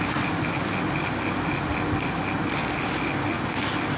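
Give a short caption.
Hand-sewing a zipper into a fabric bag lining: irregular soft rustles and scrapes of fabric and thread being drawn through by a needle, over a steady background hum.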